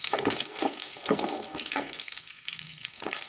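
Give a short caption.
Fresh curry leaves and dry red chillies frying in hot coconut oil with mustard seeds in a small nonstick pan: a South Indian tempering at the spluttering stage.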